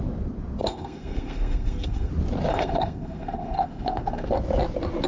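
Handling noises: faint rustling and scraping, with two sharp knocks about a second in and about three seconds in, as a small camp oven is lifted with a towel and set down on a wooden board.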